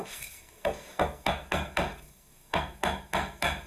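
A narrow Marples bevel-edge chisel jabbed down by hand into the slot of a bridle joint, paring the last of the waste. It makes a quick run of sharp wooden taps, about three a second, then a short pause and a second run.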